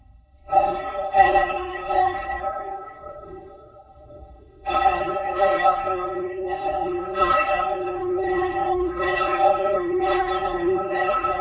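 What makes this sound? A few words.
church bell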